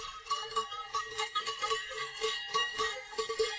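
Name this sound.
cowbell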